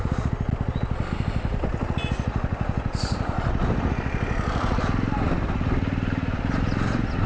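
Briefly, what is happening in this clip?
2024 Jawa 350's 334 cc single-cylinder engine running steadily as the motorcycle is ridden, its exhaust pulsing.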